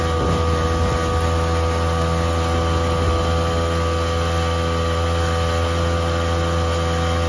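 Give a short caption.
Mariner 3.3 hp single-cylinder two-stroke outboard motor running steadily at speed under way.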